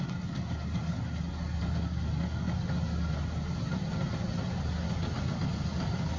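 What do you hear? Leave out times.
Kubota DC-105X tracked combine harvester running steadily while cutting and threshing rice.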